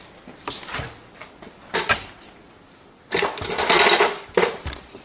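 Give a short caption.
Handling noise from a handheld camera being carried through a workshop: scattered clicks, knocks and scuffs.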